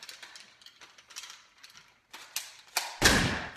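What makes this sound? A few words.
gunshot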